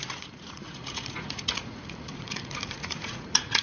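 Metal clothes hangers clicking and scraping against a clothing-rack rail as dresses are pushed along it: a string of light, irregular clicks, with two louder clicks close together near the end.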